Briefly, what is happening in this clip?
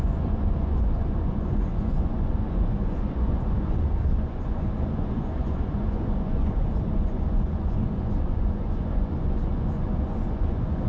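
Steady low road and engine rumble of a car driving.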